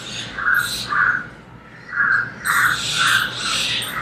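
A bird calling in the background, a series of short calls about two a second, with a brief pause in the middle.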